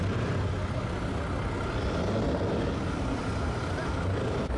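Steady low rumble of heavy truck engines running.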